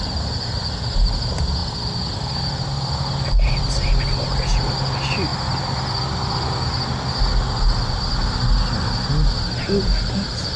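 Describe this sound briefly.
Steady high-pitched chorus of insects chirping in an evening field, with a few dull low thumps.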